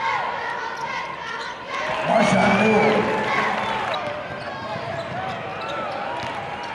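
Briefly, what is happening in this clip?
Basketball game play on a hardwood court: a ball bouncing and sneakers squeaking with short chirps, over the voices of the crowd and players.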